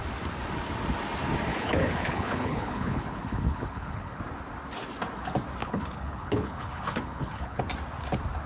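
Knocks and light clicks from a water-fed pole and its hoses being handled at the back of a van. One sharper knock comes about one and a half seconds in, and a run of quick clicks comes in the second half, over steady outdoor background noise.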